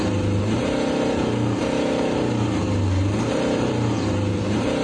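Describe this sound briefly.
Car engine revved by repeated pumping of the accelerator pedal.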